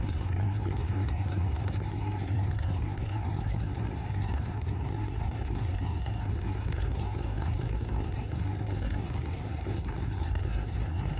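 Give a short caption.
de Havilland Mosquito's twin Rolls-Royce Merlin V12 engines idling steadily on the ground, an even low drone.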